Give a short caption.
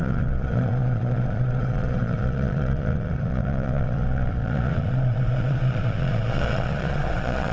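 Radio-controlled model aircraft's piston engine running steadily in flight.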